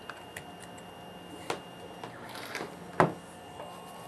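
Small clicks and rattles of cable connectors being handled and plugged into a Deltaprintr Go delta 3D printer, with one sharp click a little past two and a half seconds in. A faint steady tone comes in near the end.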